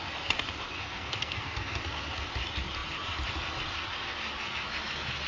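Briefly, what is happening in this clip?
HO-scale model train running along its track with a camera riding on it: a steady rushing noise of small wheels on rail, swelling and easing, with a few sharp clicks.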